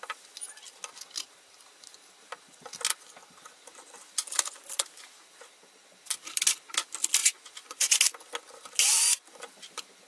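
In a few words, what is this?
drill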